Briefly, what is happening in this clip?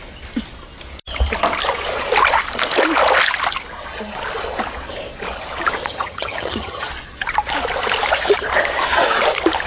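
River water splashing and sloshing as a person paddles and pushes through it in a large round metal basin, stroke after stroke.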